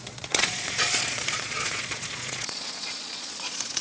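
Eggs sizzling in oil on a round griddle pan while a spatula scrapes and clicks against the pan to turn them. After a sharp click about half a second in, the sizzle grows louder and runs on steadily.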